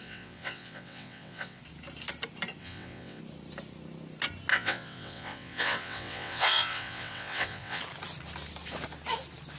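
Scattered light metal clicks and clinks from a T-handle socket wrench working the clutch pressure-plate bolts of a motorcycle engine, with a few sharper metallic taps about four and a half and six and a half seconds in as the tool comes off.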